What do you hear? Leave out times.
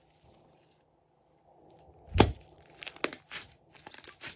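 Hands squishing, pressing and stretching a large lump of glossy slime, giving irregular sharp crackles and pops as trapped air is squeezed out.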